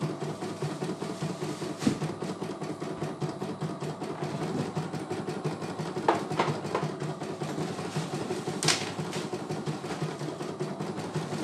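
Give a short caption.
Computerized embroidery machine (CNY E900) stitching, its needle running in a fast, even rhythm while the embroidery unit moves the hoop.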